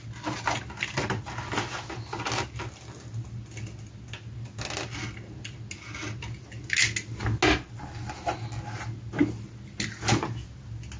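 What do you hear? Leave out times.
Leather tapadero pieces being handled, laced and cut with a utility knife on a wooden workbench: scattered rustles and scrapes with a few sharp knocks.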